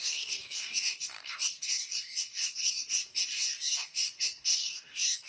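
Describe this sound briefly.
Mixed flock of small parrots, sun conures and lovebirds, squawking and chattering.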